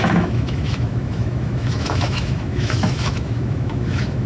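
Sticker book pages being flipped and handled: soft paper rustles, with a louder one at the very start, over a steady low hum.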